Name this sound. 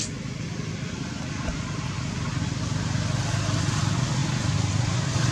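traffic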